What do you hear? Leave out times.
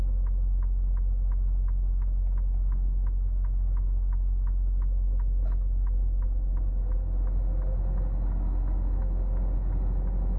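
Loud, steady low rumble of a semi truck's engine and road noise inside the cab while driving.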